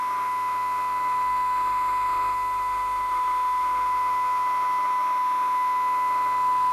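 A steady single-pitch test tone with a faint hiss underneath. It is the signal generator's tone, received by a Kernow Beta 1100 FM CB radio and played through the set's own loudspeaker.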